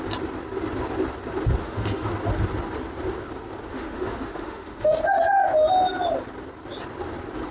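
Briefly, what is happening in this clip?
Close-up eating sounds of a person eating rice and fish by hand: chewing, with many small wet mouth clicks and smacks, over a steady background hum.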